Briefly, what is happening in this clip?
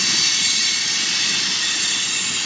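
Freight train of tank cars rolling past with a loud, steady squeal: several high thin tones and a hiss over the rumble of the wheels on the rails. It sounds like every brake on the train is applied.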